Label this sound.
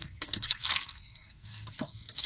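water splashing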